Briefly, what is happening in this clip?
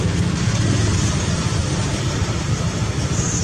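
Steady outdoor background noise: a low, fluttering rumble under an even hiss, with no call or other sound standing out.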